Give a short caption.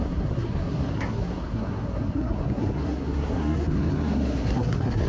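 City street traffic: a steady low rumble.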